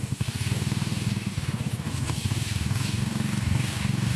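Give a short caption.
An engine running.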